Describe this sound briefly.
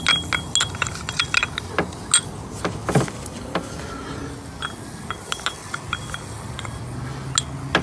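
A carbide burr's metal shank clinking and tapping against the inside of a glass mason jar as it is stirred in caustic soda solution.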